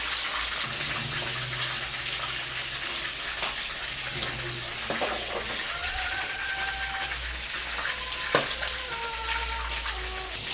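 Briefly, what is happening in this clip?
Duck pieces deep-frying in hot oil in a wok: a steady sizzle with scattered sharp crackles and pops, the meat browned and nearly done.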